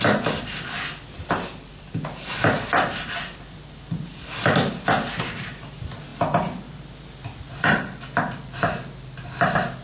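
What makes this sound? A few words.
knife chopping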